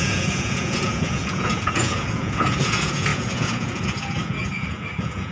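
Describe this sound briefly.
Passenger train coaches rolling past on the track, a steady rumble with a few sharp clacks from the wheels.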